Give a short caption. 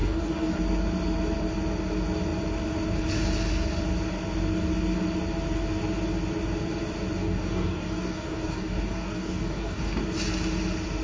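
Lobster boat's engine running.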